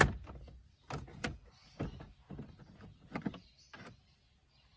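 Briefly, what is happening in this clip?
Plastic instrument-cluster cowl of a Suzuki Celerio dashboard being pulled off by hand: a run of sharp clicks and knocks as its retaining clips pop loose and the trim rattles.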